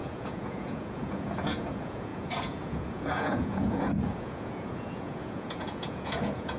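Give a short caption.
Homemade galvanised steel kayak loader being moved and locked in its towbar mount.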